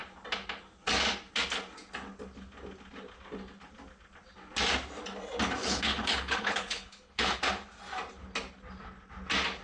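Freshly cast lead jigs being trimmed and handled: irregular clicks and clacks, with several sharper knocks, over a steady low hum.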